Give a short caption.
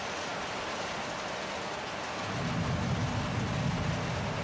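Thunderstorm.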